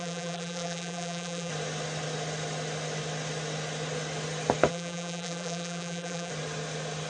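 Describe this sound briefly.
Steady low electric motor hum.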